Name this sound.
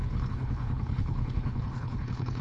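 motorcycle engine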